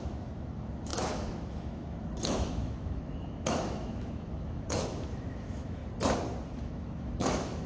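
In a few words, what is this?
marching footsteps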